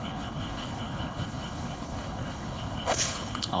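Golf utility club (hybrid) striking a ball off the fairway turf about three seconds in: one sharp crack, followed by a fainter click and a man's short 'ah' as he watches the shot.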